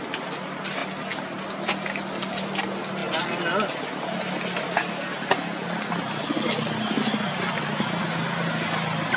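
A steady low engine hum with scattered sharp clicks over it.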